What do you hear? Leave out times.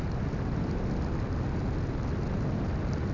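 Beechcraft Bonanza S35's engine and propeller running steadily in flight, mixed with heavy slipstream rush on a microphone mounted under the wing.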